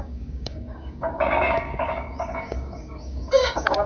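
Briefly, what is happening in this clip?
Game-fowl roosters calling.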